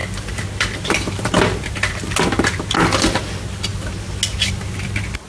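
A knife blade cutting and shaving a bar of pink soap held in the hand, making a series of short scraping, crumbling strokes as flakes break off; the loudest stroke comes about two and a half seconds in.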